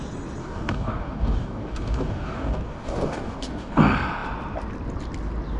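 A hooked fish thrashing at the surface beside a kayak, with one loud splash about four seconds in and a few sharp clicks before it.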